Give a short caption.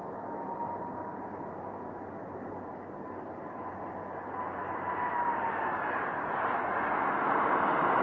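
Airbus A330 jet engines running as the airliner lands.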